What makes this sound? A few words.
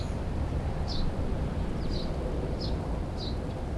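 bird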